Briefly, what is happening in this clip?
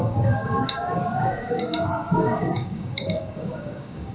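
A computer mouse clicking about a dozen times at irregular intervals, some clicks in quick pairs, as curved lines are placed in a paint program. Under the clicks there is a faint, steady background murmur.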